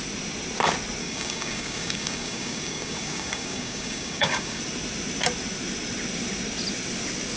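Small clicks and taps of cooking things being handled at a camping stove and frying pan: one sharp click about half a second in, then a few lighter ticks over a faint steady background.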